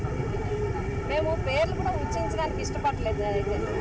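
A woman talking to a press microphone, over a constant low rumble and a steady hum.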